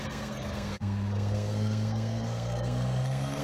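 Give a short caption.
Diesel pickup truck engines revving hard in a run of short clips: the pitch climbs in steps through gear changes.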